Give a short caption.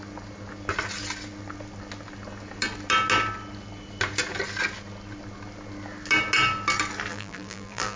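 A metal spoon clattering and scraping against a kadai as fried paneer pieces are added and stirred into boiling spinach gravy.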